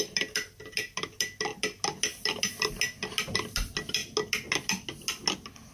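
Plastic spoon stirring milk in a glass mason jar, ticking against the glass about five times a second; the stirring stops near the end.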